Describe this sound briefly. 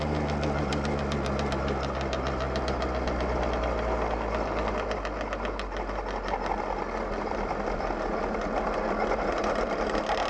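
AM6 two-stroke engine with a 49mm big-bore CNC cylinder, running under way on a motorized bicycle.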